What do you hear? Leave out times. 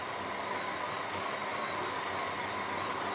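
Electric planetary stand mixer running steadily, its motor humming with a steady whine as it mixes flour, margarine and eggs into a crumbly dough.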